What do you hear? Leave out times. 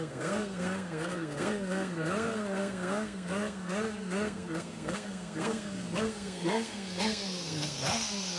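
Drag-racing motorcycle engine revved in repeated short throttle blips.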